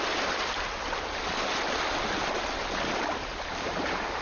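Ocean surf: waves washing onto a beach, a rushing hiss that swells and eases in slow surges.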